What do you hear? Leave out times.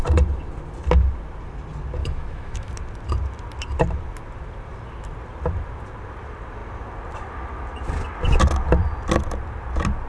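Irregular sharp taps and knocks of birds moving and pecking on a wooden bird table and birdhouse, over a low rumble that swells and falls unevenly.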